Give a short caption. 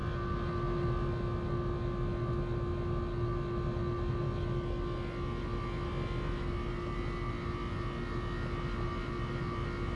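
4-ton R-410A air-conditioning condensing unit running: the compressor and condenser fan make a steady hum with two held tones. The compressor is getting loud, which the technician takes as a sign of a bad compressor.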